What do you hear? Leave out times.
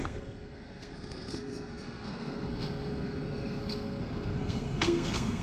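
Heavy diesel truck engine running steadily with a steady whine over the rumble.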